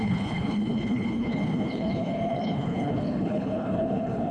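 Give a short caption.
Keikyu New 1000 series stainless electric train accelerating away from the platform.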